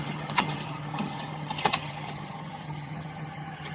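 Key fob being pushed into the dash slot of a BMW X5 and the ignition switching on, with a few sharp clicks, the loudest about two seconds in, over a low steady hum.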